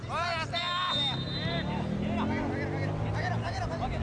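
Players' voices shouting calls across a soccer pitch, loudest about a second in. A vehicle engine drones underneath through the second half, its pitch slowly sliding.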